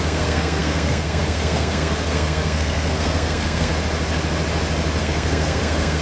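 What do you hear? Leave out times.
A large log band saw running steadily with a deep hum, its blade sawing through a big log on the carriage.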